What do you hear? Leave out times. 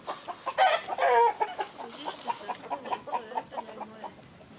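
A flock of Kalimero broiler chickens clucking in short scattered calls.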